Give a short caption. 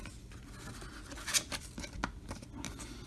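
Trading cards and a clear plastic card sleeve being handled: faint rustling with a few sharp ticks.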